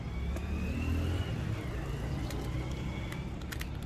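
A motor vehicle's engine rising in pitch and then falling away over a steady low rumble of traffic, with a few light clicks.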